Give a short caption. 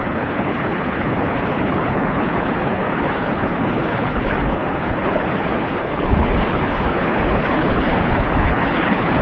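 Whitewater rapids rushing around a kayak, with water and wind buffeting the microphone.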